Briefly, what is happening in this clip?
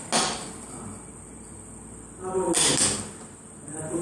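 Wooden puzzle pieces knocking and clicking against a glass tabletop.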